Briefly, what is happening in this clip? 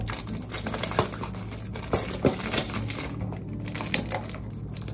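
Cardboard pregnancy test box being opened and handled by hand, with irregular crinkling and crackling of the packaging.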